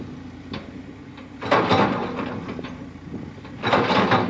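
Excavator working at a trellis post, its engine running with a steady low hum, with two loud noisy mechanical bursts about two seconds apart.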